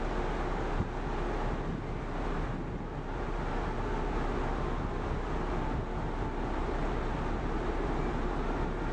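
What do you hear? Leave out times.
Wind rushing over the microphone on the open deck of the Stena Superfast VIII ferry under way, over a steady hum from the ship's machinery.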